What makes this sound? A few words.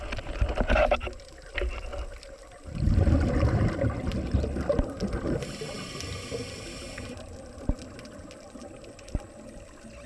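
air bubbles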